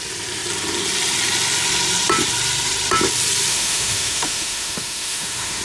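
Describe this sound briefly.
Green peas frying in hot oil in a steel pot, with loud sizzling as a steel ladle stirs them and clinks against the pot.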